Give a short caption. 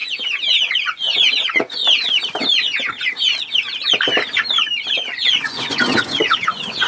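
Chicks peeping without a break: many short, high, falling peeps overlapping, with a few scattered knocks.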